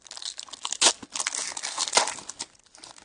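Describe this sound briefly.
Foil wrapper of a hockey card pack crinkling and tearing as it is ripped open by hand.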